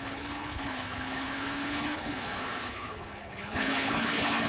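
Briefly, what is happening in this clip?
Race cars on an asphalt sprint course accelerating hard, engines revving up and dropping back as they change gear, over and over. The sound breaks off and changes abruptly a few times.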